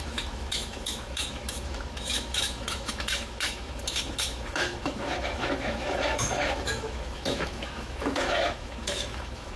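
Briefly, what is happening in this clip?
Metal spoon stirring thick, bubbling tomato spaghetti sauce in a metal wok, with irregular clicks and scrapes of the spoon against the pan over a steady low hiss.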